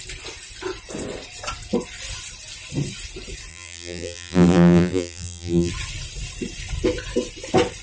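Wooden spatula stirring and scooping thickened milk in a nonstick pan: wet sloshing and small splashes with irregular light clicks. The loudest slosh comes about four and a half seconds in.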